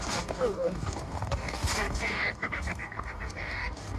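Short, high-pitched, wavering vocal squeals about two seconds in and again near the end, over wind and rubbing noise on the microphone.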